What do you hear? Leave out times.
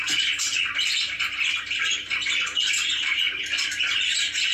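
Pet budgerigars chirping and chattering in a busy, continuous stream of short calls.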